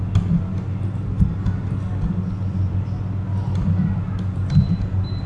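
A few sharp computer mouse and keyboard clicks, the loudest about four and a half seconds in, over a steady low hum.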